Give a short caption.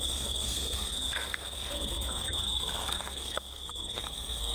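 A steady high-pitched insect trill, like a cricket chorus, with a low rumble underneath.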